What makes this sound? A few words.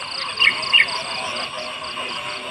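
birds and insects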